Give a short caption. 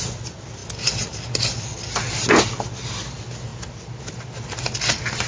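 Thick pages of a large coloring book being turned one after another.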